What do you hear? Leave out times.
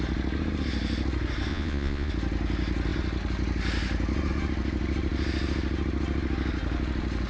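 KTM 790 Adventure Rally's parallel-twin engine running at low revs.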